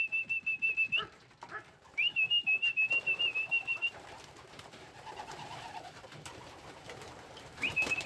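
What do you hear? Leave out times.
High-pitched human whistling in about seven bouts with short gaps. Some notes are held steady and some break into fast warbling trills. It is a keeper whistling as pigeons are let out of the loft for a training flight.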